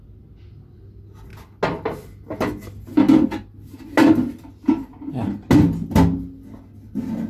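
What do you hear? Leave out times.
Sheet-metal toolbox being handled.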